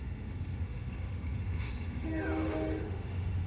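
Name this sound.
freight train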